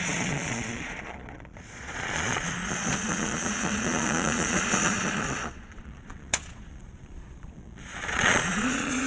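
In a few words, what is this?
fireworks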